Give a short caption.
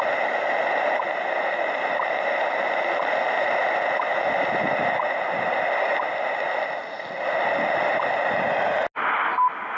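Shortwave time-signal broadcast on 15.000 MHz (WWVH and BPM) played through a portable receiver's speaker.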